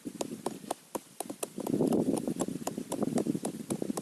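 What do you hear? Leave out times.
Short-handled hoes chopping repeatedly into dry, ash-covered soil.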